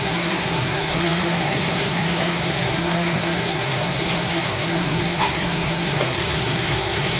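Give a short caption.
A steady motor hum.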